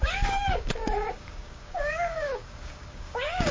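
A cat meowing: about four separate meows, each rising and falling in pitch, with a few sharp clicks among them. The sound cuts off suddenly near the end.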